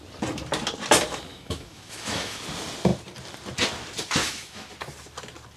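Plastic RV air-conditioner ceiling diverter being handled and test-fitted into a ceiling duct opening: a series of sharp knocks and taps, about half a dozen, with rustling and scraping between them.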